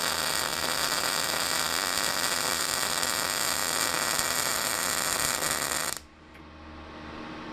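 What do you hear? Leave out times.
MIG welding arc from a DECAPOWER XTRAMIG 200SYN semi-automatic welder, running at its maximum settings (170 A, 19.7 V) on 0.8 mm wire, as it lays a fillet weld on a T-joint in 4 mm steel. The arc sizzles steadily and evenly, a sign that it is burning stably even at full output.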